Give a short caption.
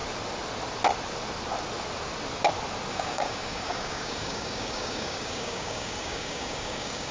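Steady rush of a shallow river running over stones.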